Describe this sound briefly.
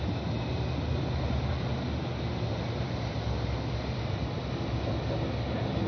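Marine diesel engines of a 41.5 m catamaran ferry running steadily as it manoeuvres at low speed: a constant low drone with water churning in its wake, and some wind on the microphone.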